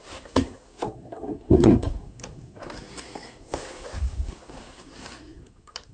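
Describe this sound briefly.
Handling noises: scattered knocks, clicks and rustling as a person moves things about and handles a power cord.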